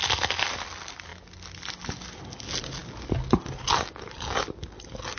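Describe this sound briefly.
Crunching and crinkling close to the microphone while store-bought pastries are eaten.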